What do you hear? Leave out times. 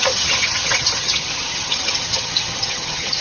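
Battered kangkong (water spinach) leaves frying in hot oil in a wok: a steady sizzle with scattered crackles and pops.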